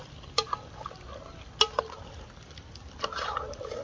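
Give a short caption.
Goat liver stew being stirred in a metal pot with a plastic spatula.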